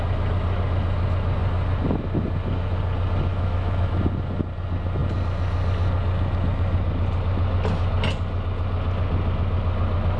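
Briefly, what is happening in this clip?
Diesel locomotive engine running with a steady deep hum.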